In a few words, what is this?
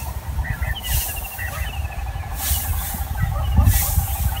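quail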